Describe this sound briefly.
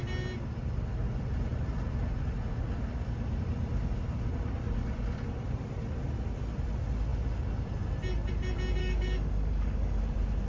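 Bus engine running with a steady low rumble while on the road.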